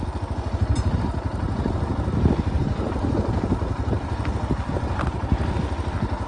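Motorcycle engine running at low speed as the bike is ridden over a rough, stony dirt track, a steady rapid beat of firing pulses.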